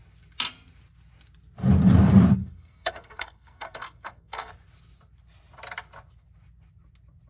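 A wrench clicking and clinking irregularly against the new oil-pan drain plug as it is threaded in and tightened, with a louder rustle of handling about one and a half seconds in.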